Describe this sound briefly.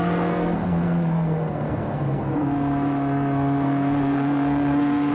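SAAB 900 race car's turbocharged four-cylinder engine running hard, heard from inside the cabin.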